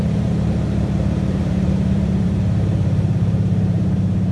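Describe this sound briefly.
A single-engine bush plane's propeller engine running, heard from inside the cockpit as a steady low drone.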